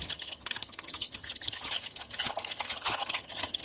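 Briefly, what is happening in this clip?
Clear plastic packaging crinkling under the hands: a dense, continuous run of small crackles as trading-card packaging is handled and opened.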